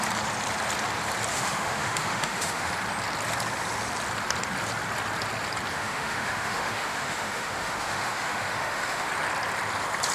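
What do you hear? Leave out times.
Shallow creek running steadily over stones, with a few short splashes from a dog wading through the water.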